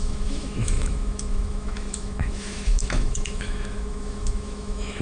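Scattered light clicks of computer input, about a dozen in all with a quick run of them about two and a half seconds in, over a steady faint electrical hum.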